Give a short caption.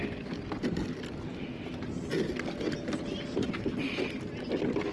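Scattered knocks, clicks and rustles of hands working a fish in a rubber landing net and handling gear on a plastic fishing kayak.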